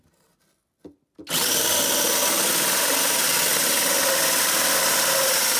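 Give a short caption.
Cordless DeWalt drill spinning a hole saw through a fiberglass dashboard panel: a loud, steady cutting whir with a faint high whine.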